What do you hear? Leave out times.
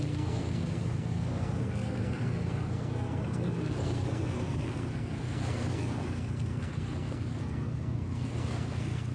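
A boat engine running with a steady low hum.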